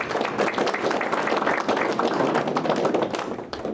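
Audience applauding, a dense patter of claps that dies away near the end.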